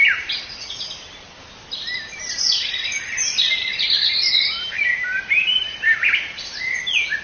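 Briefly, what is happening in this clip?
Birds chirping and singing in many short, high, overlapping calls and trills.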